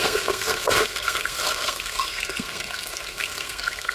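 Shallow creek water trickling over rocks, with a single sharp knock about a second in.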